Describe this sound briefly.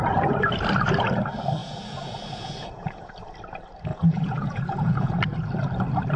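Scuba diver breathing through a regulator underwater.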